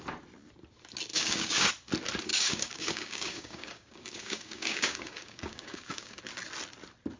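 Wrapping paper being torn and crumpled by hand as a present is unwrapped: irregular bursts of ripping and rustling, loudest about one and a half to two and a half seconds in.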